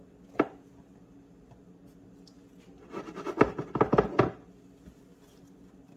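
A single sharp knock, then, about three seconds in, a quick run of clicks and scrapes as a glass Pyrex measuring cup holding dry pancake mix is handled on a countertop. A faint steady hum runs underneath.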